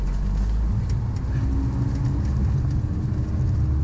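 A car engine running steadily, heard from inside the cab as a deep, even rumble with a faint hum above it; the rumble turns rougher about a second in.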